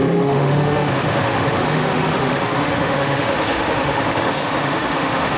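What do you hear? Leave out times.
Portable electric sewing machine running continuously, its needle stitching free-motion embroidery through a darning foot.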